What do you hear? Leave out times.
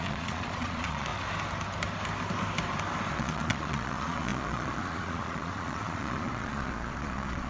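Model railway train running along the layout's track: a steady rumble with many small clicks from the wheels.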